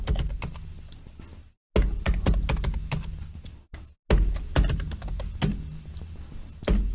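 Typing on a computer keyboard: quick runs of key clicks in three bursts, separated by two brief pauses.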